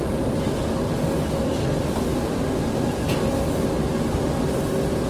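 Cement-bag loading conveyor running steadily into a truck: an even mechanical drone with a faint steady hum, and a single short click about three seconds in.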